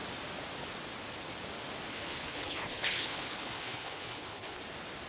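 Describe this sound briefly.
Two high, thin hazel grouse whistles, each a drawn-out note sliding slightly down in pitch and breaking into shorter notes.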